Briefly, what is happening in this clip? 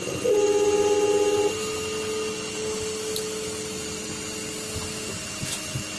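3D printer toolchanger's stepper motors whining with steady tones as the carriage travels to dock a tool.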